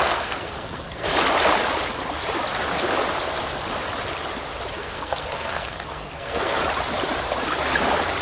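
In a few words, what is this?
waves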